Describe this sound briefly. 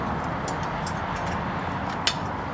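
Foundry furnace burner running with a steady rushing noise.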